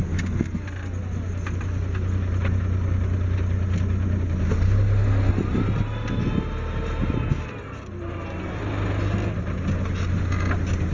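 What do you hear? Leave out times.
Case IH 1056 XL tractor's six-cylinder diesel engine running under load while pulling a four-furrow plough through the soil. The engine note shifts in pitch a few times.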